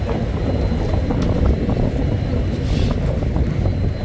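Steady low rumble of a boat's engines running at sea, mixed with wind on the microphone.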